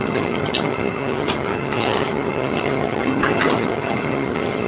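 Close-up hand-eating sounds: fingers mixing rice with fish curry and mouth chewing, heard as scattered soft clicks with a cluster about three and a half seconds in, over a steady low hum.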